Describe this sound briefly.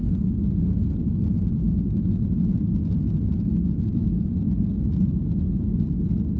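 Steady low cabin rumble of a Boeing 737-800 taxiing.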